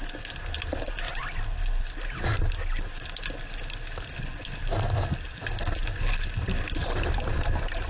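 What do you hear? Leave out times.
Underwater sound through a waterproof camera housing: a continuous low rumble of moving water.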